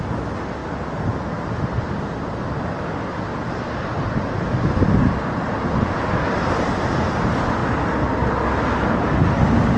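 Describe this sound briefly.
Small steam saddle-tank locomotive approaching along the line.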